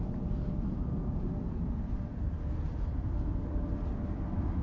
airplane flyes over Ealing, London, UK - airplane flyes over